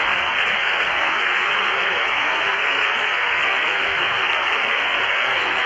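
Steady hiss of radio static on an open radio channel between transmissions.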